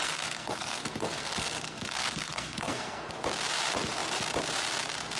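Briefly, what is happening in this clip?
A ground-launched consumer firework repeater (cake) firing shells one after another.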